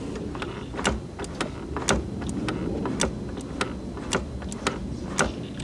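Irregular light mechanical clicks from the throttle body of a Rover T16 turbo engine, with the ignition on and the engine stopped, during a throttle and idle stepper motor reset.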